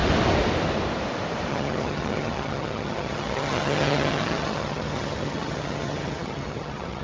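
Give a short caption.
Sea surf breaking and washing up a sandy beach.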